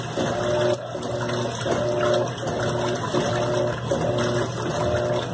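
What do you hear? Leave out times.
Electrolux LT15F top-loading washing machine agitating a load: water sloshing and churning around the agitator over a steady motor hum. The motor tone pulses on and off in a regular rhythm as the agitator swings back and forth.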